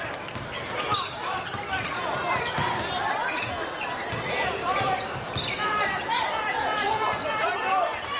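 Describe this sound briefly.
Live basketball game sound in an echoing gym: the ball bouncing on the hardwood court, sneakers squeaking, and a steady din of crowd voices and shouts.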